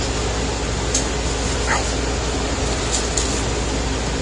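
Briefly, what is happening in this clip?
A steady fan-like hum in the workshop, with a few faint small clicks and taps from handling a circuit board and soldering iron.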